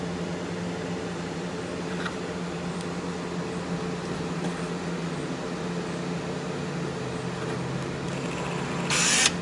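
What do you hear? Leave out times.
Cordless drill with a twist bit boring a hole through a wide-body over-fender flare.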